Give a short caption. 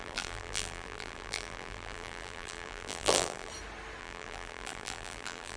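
Steady low hum from an idle CR-10 S5 3D printer's fans and power supply while the bed heats.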